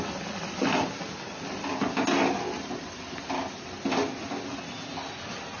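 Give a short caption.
Steel spoon stirring instant noodles in an aluminium pot, clinking and scraping against the pot's sides, with a few louder clanks scattered through.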